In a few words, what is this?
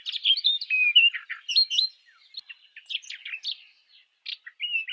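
bird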